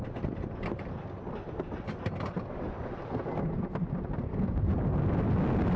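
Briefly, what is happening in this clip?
Wooden roller coaster train hauled up the lift hill by its chain, a steady rapid clatter of the lift chain and the anti-rollback clicking under the cars.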